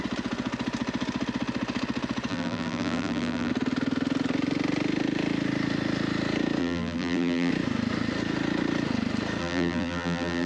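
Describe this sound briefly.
Husqvarna FE450 dirt bike's single-cylinder four-stroke engine pulling the bike along a trail, its engine note sagging and climbing again as the throttle is eased and opened.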